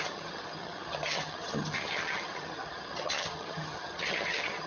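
Handfuls of soaked beans dropped into a pot of hot water, each landing with a short splash, about one a second.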